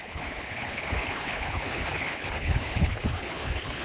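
A rocky mountain stream rushing steadily, with gusts of wind rumbling on the microphone, strongest about three seconds in. The sound cuts off abruptly at the end.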